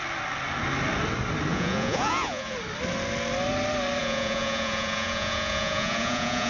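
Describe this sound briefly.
ImpulseRC Alien 5-inch FPV quadcopter's brushless motors and propellers whining, heard from on board, the pitch sweeping up and down with the throttle. The whine drops away briefly several times and climbs back.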